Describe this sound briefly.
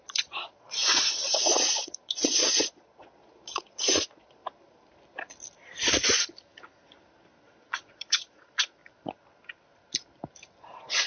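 Close-miked eating: wet chewing and mouth smacks as many quick clicks, broken by about four longer noisy slurps of instant noodles.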